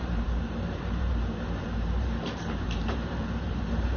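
Steady low background rumble, with a few faint crinkles of a small plastic zip bag being handled a little past halfway.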